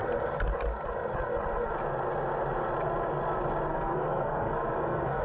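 Scale RC 4x4 truck driving over rough off-road ground, its electric drivetrain running steadily, with a few knocks about half a second in.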